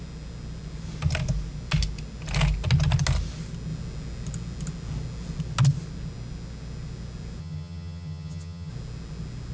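Computer keyboard and mouse in use: a quick run of keystrokes between about one and three and a half seconds in, then two sharper clicks about five and a half seconds in.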